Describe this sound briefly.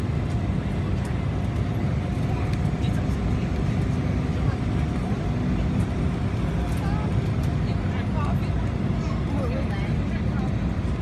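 Aircraft cabin noise as the plane rolls along the runway.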